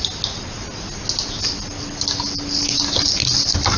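Scattered computer mouse clicks and keyboard key taps, with a cluster of quick taps about three seconds in.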